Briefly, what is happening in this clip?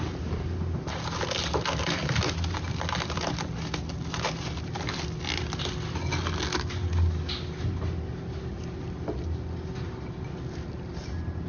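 Plastic cling wrap crinkling and tearing as it is stretched over a bowl.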